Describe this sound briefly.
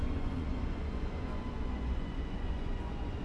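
Osaka Monorail train running along its elevated guideway, heard from the front of the car: a steady low rumble with a motor whine of several tones that slowly fall in pitch.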